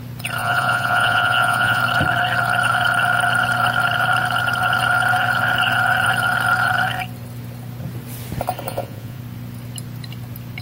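Silver titrant running from an open burette into a conical flask of chloride solution, about 5 mL added: a steady pitched ringing that starts about half a second in and stops suddenly some seven seconds later. A few light clicks follow.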